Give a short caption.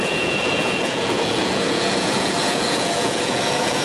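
Berner Oberland Bahn narrow-gauge electric train rolling slowly past on curved track, its wheels clicking over the rail joints.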